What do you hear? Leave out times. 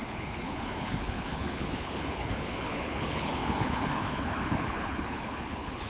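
Road traffic passing close by.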